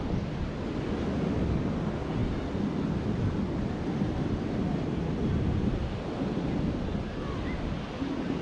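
Atlantic Ocean surf washing onto a sandy beach in a steady rush, mixed with wind buffeting the microphone.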